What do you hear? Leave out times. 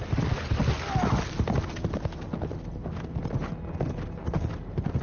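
Horses galloping, hooves thudding irregularly.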